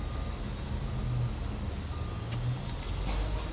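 A motor vehicle's engine running with a steady low rumble under outdoor background noise, with a couple of light clicks near the end.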